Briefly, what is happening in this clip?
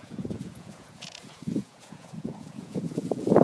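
Two Doberman Pinschers scuffling over a ball, their mouths and paws making a run of short, irregular thuds and knocks.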